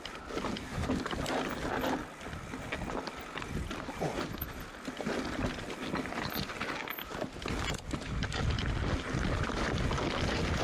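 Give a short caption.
Wind rushing over the action-camera microphone while a Commencal Meta Trail 29 mountain bike clatters over a rocky trail, tyres rolling on stone, with frequent knocks and rattles.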